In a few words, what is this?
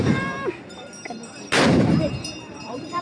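gun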